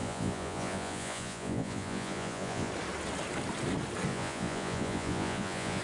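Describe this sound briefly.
Wind rushing over the microphone and water rushing past the hull of a boat under way at speed: a steady, loud rush with no breaks.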